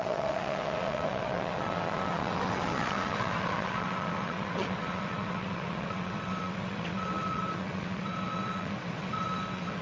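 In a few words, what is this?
reversing alarm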